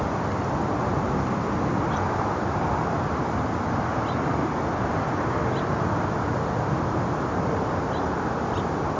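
Steady outdoor background rumble and hiss with no change in level, with a few faint, short high chirps scattered through it.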